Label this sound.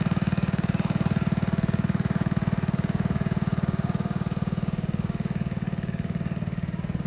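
engine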